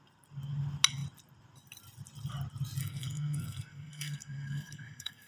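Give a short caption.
A spoon stirring shredded chicken and mayonnaise in a ribbed glass bowl, scraping and clinking now and then against the glass.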